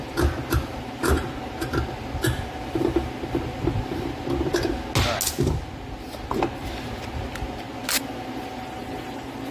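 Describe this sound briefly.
Small clicks and knocks of a screw being turned by hand into a hollow plastic housing.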